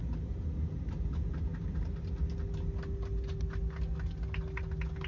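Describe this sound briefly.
Jet airliner cabin noise on the ground: a steady low engine rumble with a steady hum.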